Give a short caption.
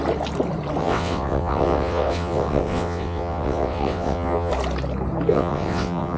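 Kayak paddling on calm water: a double-bladed paddle dipping in stroke after stroke, with splashes and water trickling off the blades.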